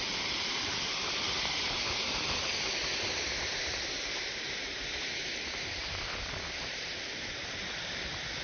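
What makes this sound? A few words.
stream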